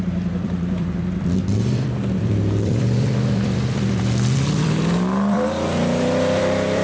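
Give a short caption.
Off-road Range Rover Classic engine running under load on a muddy climb, the revs rising and falling as the throttle is worked.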